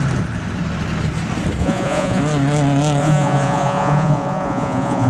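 Autocross race car engines at high revs as cars run the dirt circuit, one car coming close. The engine note wavers and dips about two seconds in, then holds high and steady until another dip near the end.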